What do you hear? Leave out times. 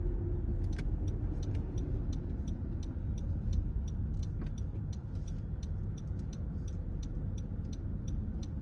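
A car driving.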